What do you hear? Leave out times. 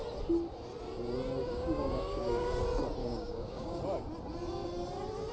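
Several nitro-powered RC race cars lapping together, their small engines repeatedly revving up and dropping back in overlapping high-pitched whines as they accelerate and brake through the corners.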